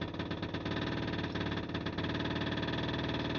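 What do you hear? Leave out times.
Air-rotary drilling rig boring a 6-inch hole down through the rock above a cave passage, heard from inside the cave.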